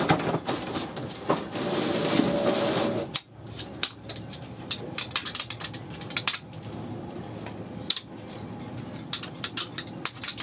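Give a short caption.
Irregular clattering and knocking as loose gear is handled and set down: metal fittings, plastic and cardboard boxes, with rustling between the knocks.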